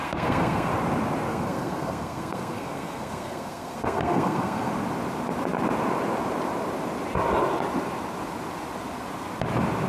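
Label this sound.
fireworks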